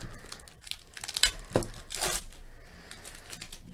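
Foil wrapper of a baseball card pack being torn open and crinkled, a few short rips about a second to two and a half seconds in, then faint rustling.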